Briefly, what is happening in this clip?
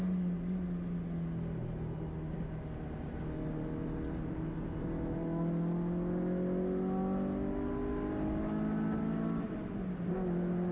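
Renault Clio 182's 2.0-litre four-cylinder engine, with a cone filter intake, heard from inside the cabin under hard acceleration.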